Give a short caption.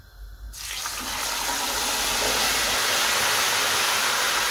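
Potato chips deep-frying in hot oil in a frying pan.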